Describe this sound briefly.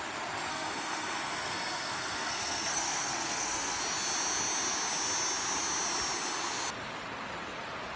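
Steady rush of a tall waterfall's falling water.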